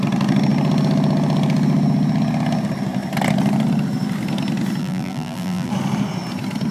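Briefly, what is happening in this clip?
Motorcycle engines running at low speed, swelling and fading as the bikes move.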